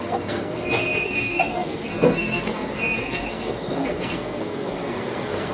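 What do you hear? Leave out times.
Cabin noise of a Scania K320 IA articulated city bus under way.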